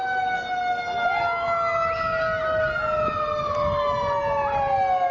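Two emergency-vehicle sirens sounding together. One holds a long tone that slowly falls in pitch; the other rises from about a second in, peaks, then slowly falls.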